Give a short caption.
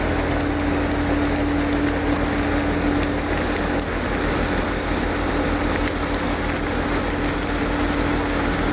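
Automatic continuous fryer line for small fish running: a steady machine hum under a dense crackling hiss.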